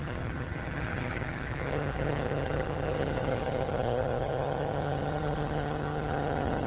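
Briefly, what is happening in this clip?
Hero Karizma XMR 210's 210cc single-cylinder, liquid-cooled engine accelerating through the gears. The engine note climbs in pitch several times, each climb cut off and restarting lower at an upshift.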